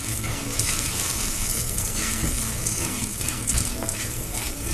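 Dry orzo frying in melted butter and a little olive oil in a pot with a light, steady sizzle, stirred with a silicone spatula that scrapes and shuffles the grains. The orzo is being toasted before broth goes in.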